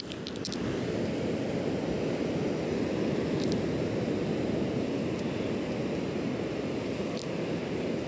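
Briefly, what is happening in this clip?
Steady low rumble of wind buffeting the phone's microphone on the beach.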